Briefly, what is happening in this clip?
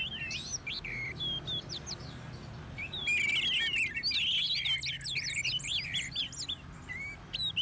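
Orange-headed thrushes (anis merah) singing in a dense, overlapping chorus of fast, varied twittering phrases, like birds at a songbird contest.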